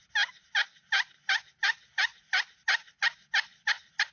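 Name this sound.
turkey call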